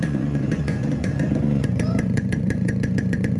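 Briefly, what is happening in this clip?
Yamaha RX100's single-cylinder two-stroke engine running through its original stock silencer. It idles steadily.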